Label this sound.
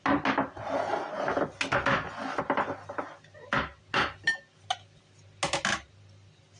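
glass containers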